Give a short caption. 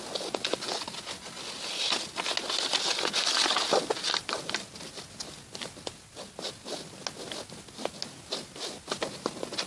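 A sheet of paper being folded by hand.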